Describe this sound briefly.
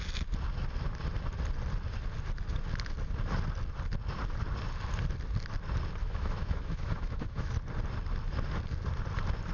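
Typhoon eyewall wind and heavy rain: a steady low rumble of gusts buffeting the microphone under a continuous hiss of driving rain.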